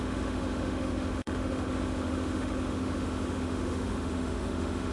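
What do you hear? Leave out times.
Enstrom helicopter's engine and rotor drone, steady and unchanging, heard from inside the cabin.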